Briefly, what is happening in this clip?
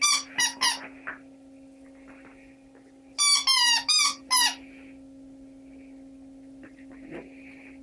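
Squeaky dog toy squeezed by a puppy chewing on it: a quick run of three or four squeaks.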